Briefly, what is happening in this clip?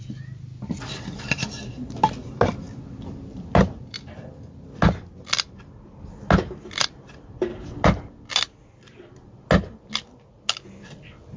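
Water sloshing and being poured as vegetables are washed by hand in a metal basin.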